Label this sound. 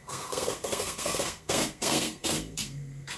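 box cutter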